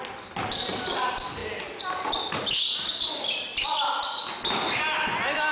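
A basketball bouncing on a wooden gym floor in a large hall, with several sharp thuds among players' calling voices.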